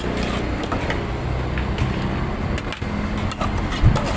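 Metal spoon clinking and scraping inside an aluminium pot as a Thai yum salad is tossed and scooped out, in scattered clinks with the sharpest about four seconds in, over a steady low background rumble.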